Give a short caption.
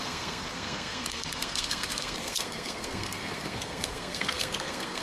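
Scattered sharp clicks and light rattles of small fishing gear being handled: rummaging in a zippered backpack and taking out a packet of fish hooks.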